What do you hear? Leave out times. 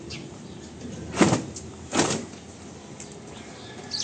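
Wet laundry shaken out by hand.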